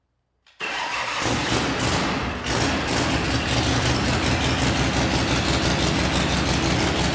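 Evolution Big Twin V-twin engine on a hardtail chopper, started for the first time after a full rewiring. About half a second in, the electric starter cranks it over for roughly two seconds, then the engine catches and runs with an even, pulsing beat. The owner thinks it may still have some fuel issues to iron out.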